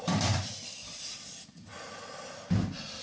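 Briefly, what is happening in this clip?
A man breathing hard and fast through his open mouth, hissing breaths in and out, to ease the burn of a chili on his tongue.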